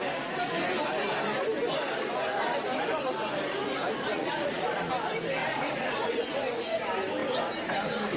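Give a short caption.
Many students talking at once in a large lecture hall: a steady babble of overlapping conversations with no single voice standing out.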